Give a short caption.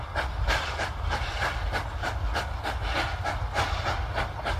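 Nevada Northern No. 40, a Baldwin 4-6-0 steam locomotive, working with a train of boxcars, its exhaust beating in rapid, regular chuffs. A steady low rumble runs underneath.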